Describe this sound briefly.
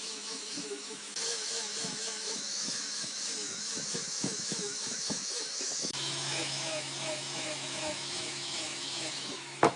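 Electric angle grinder with a sanding pad running against a peeled log: a steady motor whine under a high sanding hiss.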